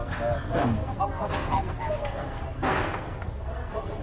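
A man slurping noodles from a bowl of noodle soup: three short slurps about a second apart, with voices talking in the background.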